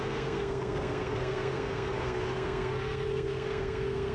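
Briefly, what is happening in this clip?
Motors and 10-inch propellers of an FPV quadcopter in cruising flight, heard from its onboard camera: a steady, loud propeller hum with wind rushing past the microphone.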